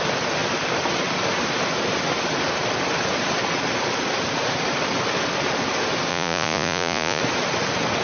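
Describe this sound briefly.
Steady rushing of flowing water, an even hiss with no breaks.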